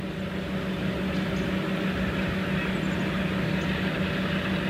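Steady low engine drone holding one pitch, fading in at the start.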